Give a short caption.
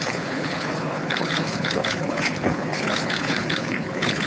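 A Range Rover drives slowly past and pulls up, over steady outdoor background noise with low voices.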